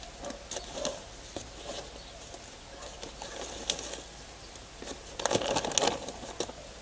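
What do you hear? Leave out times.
Soft scraping and rustling of potting soil being scooped with a plastic trowel into a black plastic planting bag, the thin plastic crinkling as it is handled.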